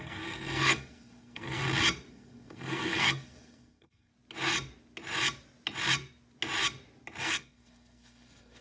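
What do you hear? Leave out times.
Hand file rasping across the edge of a cast-iron hand plane casting held in a vise.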